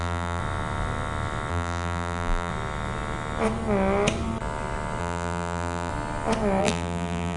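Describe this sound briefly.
Handheld pore vacuum (blackhead suction device) running with a steady electric hum while its suction tip is pressed to the skin of the nose.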